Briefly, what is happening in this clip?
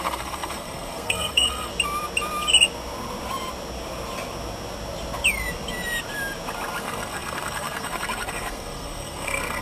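Male Malinois (Waterslager) canary singing: rolling trills and short gliding whistled notes, with a few sharp clicks.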